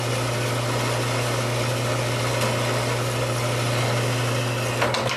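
Metal-cutting bandsaw running, its blade slowly cutting through a 1.5-inch diameter steel drill rod: a steady motor hum under an even hiss from the cut, fading out near the end.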